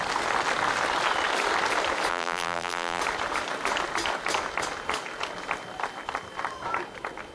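Audience applauding: a dense round of clapping that thins to scattered single claps and dies away near the end.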